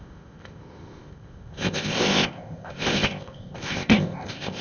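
Lit charcoal briquettes being shifted by a gloved hand in metal charcoal baskets inside a kettle grill: a run of irregular clinking, scraping rattles starting about two seconds in, after a single small click.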